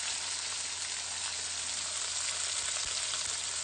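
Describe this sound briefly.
Small fish frying in hot oil in a wok, a steady dense sizzle with fine crackling as the water on the fish makes the oil bubble up hard. A low steady hum runs underneath.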